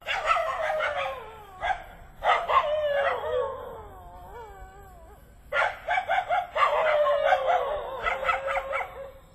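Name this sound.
dog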